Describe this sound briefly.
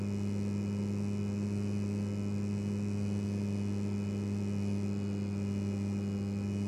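Brushless electric motor and propeller of an FMS 1500 mm P-47 RC warbird running at steady throttle.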